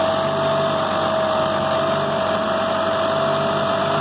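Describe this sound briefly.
Kubota compact tractor's diesel engine running steadily as the tractor drives along with a round bale on the front loader.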